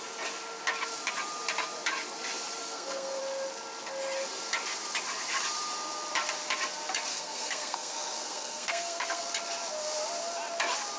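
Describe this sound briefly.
Char kuey teow noodles stir-frying in a large wok: the metal spatula clanks and scrapes against the wok many times in an irregular run over a steady sizzle.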